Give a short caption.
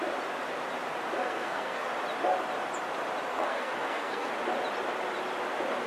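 Steady outdoor hiss of wind and open water, with a few faint, brief distant bird calls.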